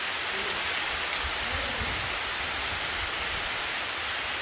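Heavy rain falling steadily on trees and a wet tiled terrace, an even, unbroken hiss.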